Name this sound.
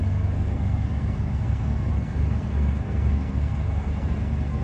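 motor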